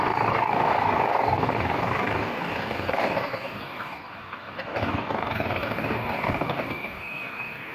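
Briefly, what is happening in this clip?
Handheld demolition hammer (jackhammer) breaking up old concrete and brick foundation masonry. It runs in spells.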